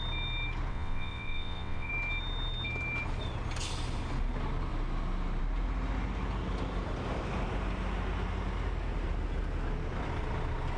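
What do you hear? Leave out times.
Bitrem truck reversing.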